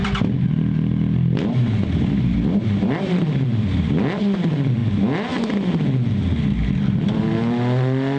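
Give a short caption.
Triumph Speed Triple 1050's inline three-cylinder engine revving through a Scorpion slip-on exhaust on a dynamometer.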